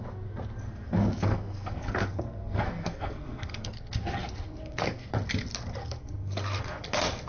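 Trading cards and plastic card holders handled on a table: scattered sharp knocks and clacks with light rustling, the loudest two knocks close together about one and a half seconds in, over a steady low hum.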